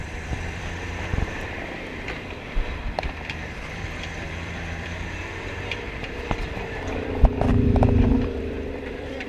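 Toyota Land Cruiser driving on a rough dirt track: steady engine and road noise with scattered knocks and rattles from the bumps, swelling louder near the end.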